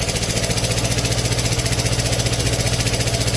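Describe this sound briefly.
Small four-stroke engine converted to run on pure hydrogen gas being pull-started: a series of clicks and short cranking tugs.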